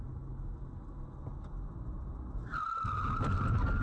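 Car engine and road rumble, then about two and a half seconds in, tyres squeal loudly in a hard skid for about a second and a half.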